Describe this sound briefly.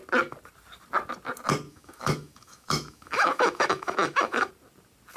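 Rubber balloon squeaking and crackling as fingers squeeze and rub it, with scattered small clicks.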